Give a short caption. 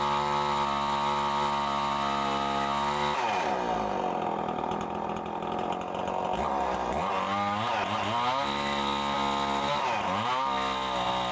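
Chainsaw running under load as it rips lengthwise through a mahogany board.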